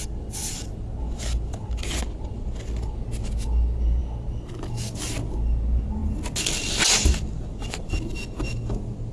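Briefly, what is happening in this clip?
Light handling of a paper card and a cardboard tea box, a few small taps and scrapes.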